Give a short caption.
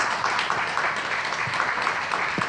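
Light applause from a small audience.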